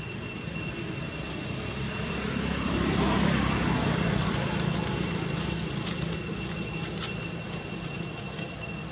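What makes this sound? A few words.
ambient noise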